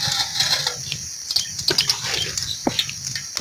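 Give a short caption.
Wood fire of dry sticks crackling, with irregular sharp pops and snaps.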